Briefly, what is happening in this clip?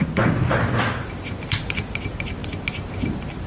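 Light clicks, taps and scrapes of a small metal scabbard fitting being handled and worked by hand.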